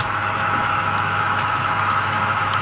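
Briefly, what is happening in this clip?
H0-scale model freight wagons rolling slowly along the track.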